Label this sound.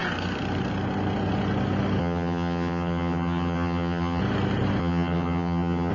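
wood chipper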